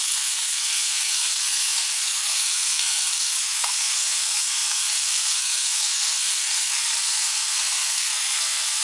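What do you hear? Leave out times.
Thin slices of pork sizzling in a hot frying pan: a steady hiss with a few small pops here and there.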